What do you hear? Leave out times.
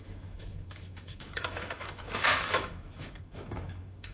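Plastic clicks and clacks from a toy foam-dart pistol being handled and loaded.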